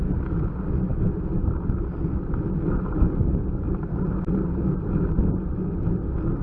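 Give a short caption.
Steady low rumble of wind buffeting the microphone of a bike-mounted camera on a slowly climbing road bike, with road noise and a few faint clicks.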